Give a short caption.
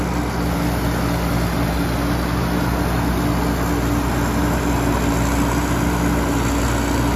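Tamco S7000 tracked combine harvester running steadily while harvesting corn: a continuous engine hum mixed with the clatter of its cutting and threshing machinery.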